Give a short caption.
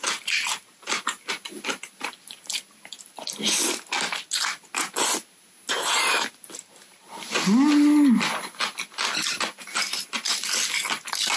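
A person eating naengmyeon (Korean cold noodles).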